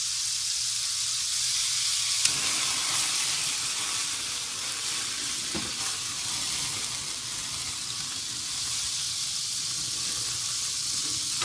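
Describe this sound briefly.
Sliced bananas in butter and brown-sugar sauce sizzling hard on a hot flat-top griddle as spiced rum is poured over them and boils off in steam. A steady hiss.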